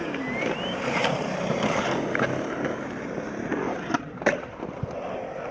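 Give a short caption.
Skateboard wheels rolling on concrete, with several sharp clacks of the board hitting the concrete.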